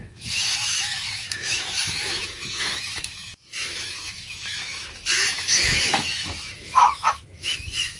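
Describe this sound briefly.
Dalmatian Robopet robot dog's geared leg motors running, a rasping, ratchet-like mechanical whirr that comes in bouts with short pauses between movements.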